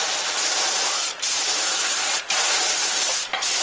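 Airbrush spraying paint: a steady hiss of air and paint in spurts of about a second, cut off briefly three times.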